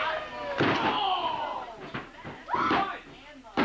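A wrestler's body lands on the ring mat from a top-rope dive, a loud slam about a second in, among shouting crowd voices. Near the end come two sharp, evenly spaced smacks on the mat, the referee's hand slapping out a pin count.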